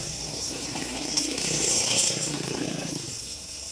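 A motor vehicle's engine passing close by, growing louder to a peak about two seconds in and then fading away.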